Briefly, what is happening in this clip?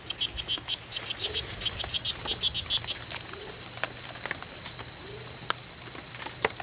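Strawberry poison dart frogs (Oophaga pumilio) calling in long trains of rapid chirps.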